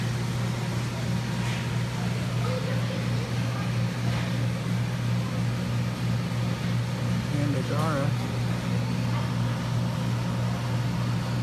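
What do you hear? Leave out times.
Steady low electrical hum of running equipment in a fish store full of aquarium tanks, unchanging throughout.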